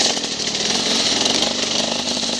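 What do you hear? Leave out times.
Enduro dirt bike engine heard from on the bike, revving up and down over and over as the throttle is worked along a rough trail.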